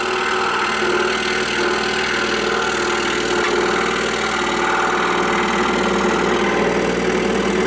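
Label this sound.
scroll saw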